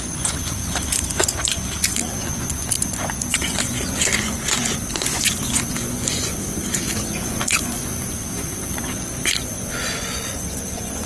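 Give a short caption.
Close-up eating sounds: a person biting and chewing crunchy food, with sharp crunches at irregular intervals.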